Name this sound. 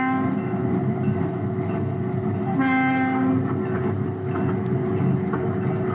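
train horn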